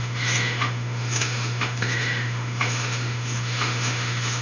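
Scissors snipping through hammock bug netting: irregular short sharp clicks, a couple every second, over a steady low hum.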